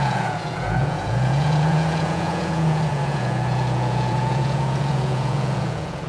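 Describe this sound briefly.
Jeep Cherokee XJ engine idling steadily while the stuck Jeep is winched out.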